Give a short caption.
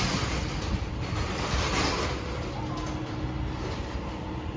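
A vehicle passing on a cobblestone street.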